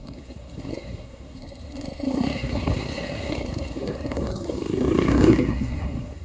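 Small chopper motorcycle's engine revving as the bike pulls away and rides off. It is loudest about four and a half seconds in, then fades quickly.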